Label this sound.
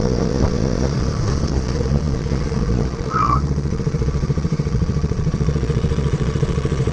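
motorcycle engine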